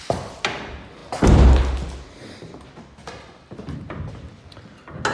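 A 2000 Honda Civic hatchback's hood latch being released and the hood opened: a few sharp clicks and knocks, with one loud thump about one and a half seconds in.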